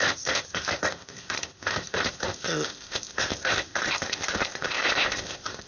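Tarot card deck being shuffled by hand: an irregular run of quick, crisp card clicks and flicks.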